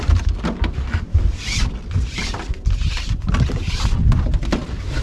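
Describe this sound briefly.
Padded nylon buckle tie-down straps being handled: webbing rustling and sliding through the hands, buckles clicking and knocking.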